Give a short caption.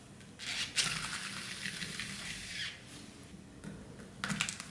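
A bitter gourd is handled in gloved hands and moved about on a stainless steel pan, giving soft rustling and scraping in several stretches.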